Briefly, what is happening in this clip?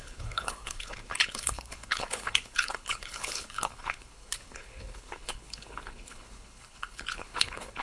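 Close-miked eating of spicy sea snails: wet chewing and mouth sounds, with many sharp clicks.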